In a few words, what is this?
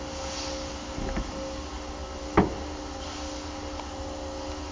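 machine hum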